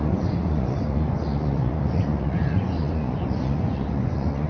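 Birds calling repeatedly with short chirps over a steady low background rumble.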